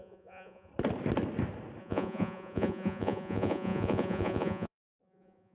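A police platoon firing blank rounds from raised rifles in a ceremonial feu de joie. A rapid, irregular crackle of shots starts about a second in and cuts off suddenly near five seconds.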